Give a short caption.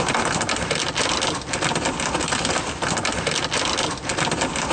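Screwdriver turning a screw into the rear bracket of a tumble dryer's top panel.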